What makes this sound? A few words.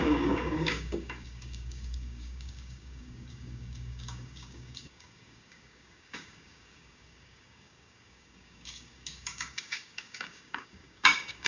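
engine parts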